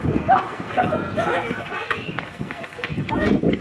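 Running footsteps slapping on a paved street, with excited voices calling out over them.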